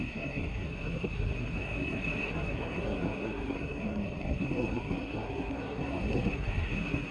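Jet engines of a B-1B Lancer bomber (four General Electric F101 turbofans) running at taxi power: a steady high whine over a low rumble.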